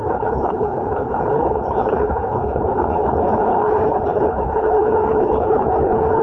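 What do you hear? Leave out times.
Side-by-side UTV driving along a gravel forest road at about 30 mph, heard from inside the cab: a steady engine drone mixed with tyre and wind noise, with a few faint clicks.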